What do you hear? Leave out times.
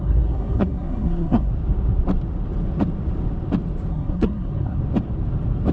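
Car interior road noise on a wet motorway, a steady low rumble.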